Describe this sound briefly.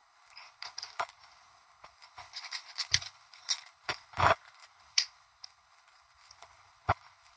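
Handling noises: scattered light clicks, taps and rustles of a plastic vial and packaging being handled.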